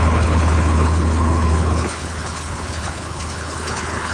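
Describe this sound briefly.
Oliver farm tractor engine running steadily while it pulls a wheel hay rake, a loud low drone.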